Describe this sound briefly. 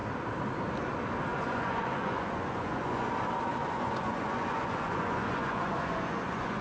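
Steady outdoor background noise, an even rushing with a faint constant hum running through it.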